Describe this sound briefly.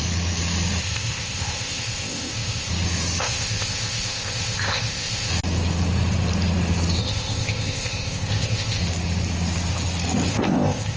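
Chopped onion, tomato and spices sizzling in oil in a nonstick frying pan while being stirred with a wooden spatula.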